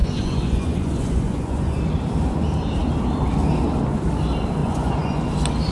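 Outdoor background: a steady low rumble with faint, scattered bird chirps, and a single sharp click near the end.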